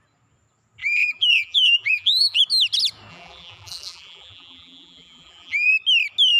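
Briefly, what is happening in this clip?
Oriental magpie-robin (kacer) singing.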